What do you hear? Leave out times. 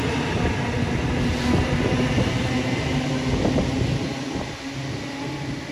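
NSW TrainLink D set double-deck electric train passing through an underground station platform and running off into the tunnel.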